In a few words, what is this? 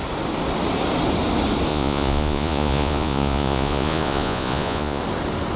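ocean waves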